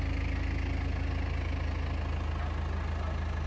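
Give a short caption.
Heavy engine of the machine hauling the boat trailer, running loud and steady.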